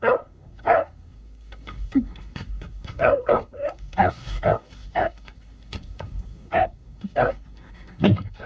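A dog barking in quick runs of short barks, with light clicks and taps between them.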